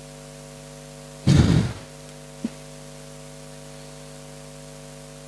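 Steady electrical mains hum from the microphone and PA system. About one and a half seconds in comes one short, loud thump into the microphone, and a small click follows about a second later.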